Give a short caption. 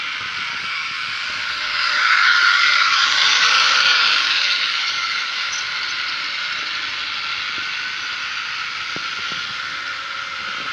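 Model CC 40101 locomotive running on its track: the steady whir of its small electric motor and gears, with the wheels rolling on the rails.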